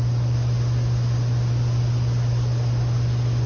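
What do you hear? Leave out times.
Steady, unchanging low hum, with an even hiss and a faint, steady high insect trill above it.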